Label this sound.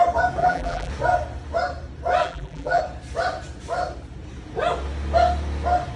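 animal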